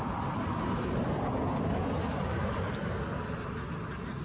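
A motor vehicle passing, its rumbling noise swelling to a peak about two seconds in and then fading.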